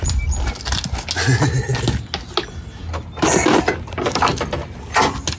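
A series of sharp metal knocks and clanks from hand work on an engine and transmission sitting on a trailer. The loudest knock comes about three and a half seconds in and a second strong one a moment later.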